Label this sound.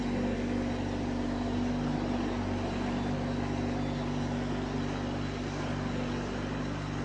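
boat engine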